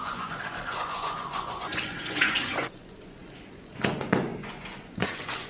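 Water running and splashing at a bathroom sink, stopping about two and a half seconds in. A few short, sharp sounds follow around three and a half and four and a half seconds in, as a foam cleanser pump is pressed and water is splashed on the face.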